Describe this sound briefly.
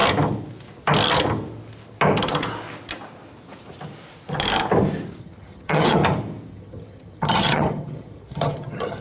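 Hand ratchet clicking in repeated strokes as it turns the screw of a bushing press tool, pulling a new leaf spring shackle bushing into the frame.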